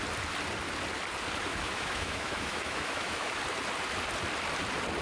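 Small stream pouring over a rock ledge and rushing through a shallow riffle, a steady run of water.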